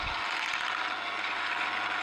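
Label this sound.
juicer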